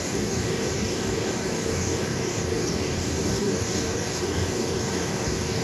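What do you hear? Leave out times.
Steady rushing noise of running air-conditioning equipment, with a faint even hum.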